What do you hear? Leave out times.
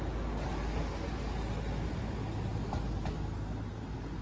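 JR Central's Doctor Tokai (KiYa 95 series) diesel inspection train pulling away along the tracks.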